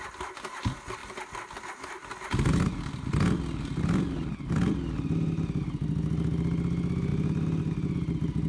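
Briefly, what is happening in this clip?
A freshly rebuilt 1981 Yamaha XV750 Special's air-cooled V-twin, started for the first time.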